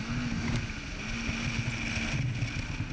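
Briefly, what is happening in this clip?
Jet ski engine running at speed, its note rising and falling over and over, with rushing wind and water noise.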